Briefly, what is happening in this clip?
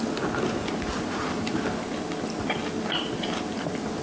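A man chewing a mouthful of smoked beef roast, with many small wet clicks of the mouth over a steady low hum.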